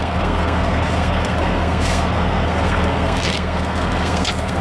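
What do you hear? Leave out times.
A heavy truck's diesel engine idling with a steady low hum. A few short knocks come as a rolled tarp is pushed into a metal storage box under the trailer.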